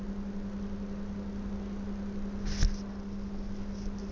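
A steady low hum from a fan or appliance runs under a metal spoon stirring water in a hammered aluminium pot. About three seconds in there is one sharp metallic clink of the spoon against the pot.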